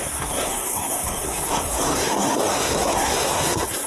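Hailstorm with heavy rain pelting down in strong wind: a dense, steady noise with scattered sharper hits.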